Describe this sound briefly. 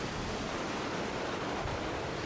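Steady rushing noise of distant ocean surf and wind.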